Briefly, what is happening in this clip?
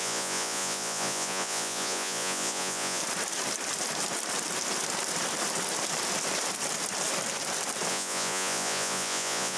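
Water falling onto rocks and spattering, a steady, unchanging splashing hiss.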